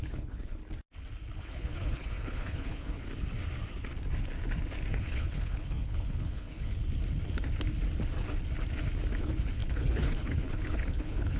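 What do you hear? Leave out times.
Mountain bike riding over a rocky trail: wind rushing over the microphone with a constant low rumble and dense rattling and clattering of the bike.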